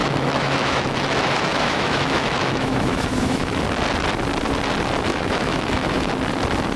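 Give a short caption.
DJI F550 hexcopter's six motors and propellers humming steadily, heard from the GoPro on board, with wind rushing over the microphone.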